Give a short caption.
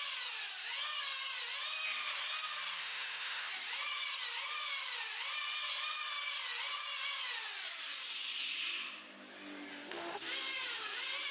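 Electric hand planer shaving a round wooden block.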